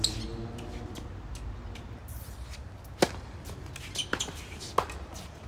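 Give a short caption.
Tennis ball bounced a couple of times on a hard court.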